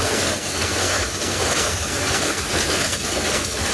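Coal pouring out of a plastic sack into a solid-fuel boiler's feed hopper, a steady rush of sliding lumps with the sack's plastic rustling.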